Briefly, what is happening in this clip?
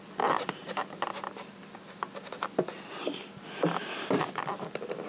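Toy packaging being handled and picked at while someone tries to open it: irregular crinkles, clicks and scratchy rustles of plastic and cardboard.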